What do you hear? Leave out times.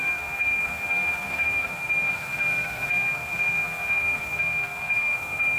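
NOAA 19 weather satellite's APT image signal received on 137.1 MHz through an RTL-SDR and SDR#.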